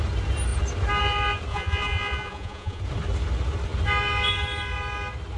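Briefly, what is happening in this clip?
Vehicle horn honking in street traffic.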